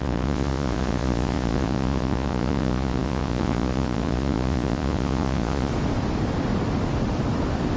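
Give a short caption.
Steady cabin drone of a Diamond DA62's twin Austro AE330 turbo-diesel engines in cruise flight.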